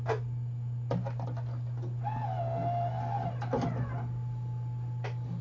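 Scattered plastic clicks and rattles of an install CD and its case being handled, with a short wavering tone in the middle, over a steady low hum.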